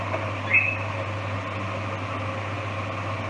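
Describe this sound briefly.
A kitchen fan motor running with a steady low hum and whir, with a few light clinks of utensils on the metal frying pan.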